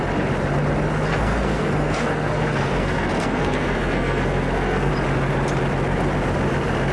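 Off-road 4x4's engine running as the vehicle drives slowly, heard through the open side window. A steady low drone sits under the noise from about half a second in until near the end.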